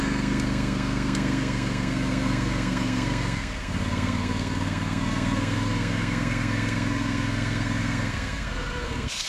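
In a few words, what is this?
ATV engine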